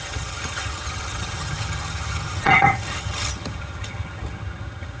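Oil sizzling under a gobi chana paratha in a nonstick frying pan. About two and a half seconds in come two quick knocks, as the spatula takes the paratha out, and the sizzle fades soon after.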